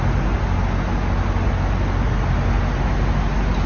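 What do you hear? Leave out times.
Steady low hum under a constant rush of traffic noise.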